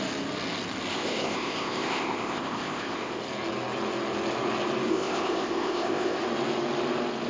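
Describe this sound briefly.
Supercharged racing powerboat engines running hard and loud, their pitch rising and falling with the throttle.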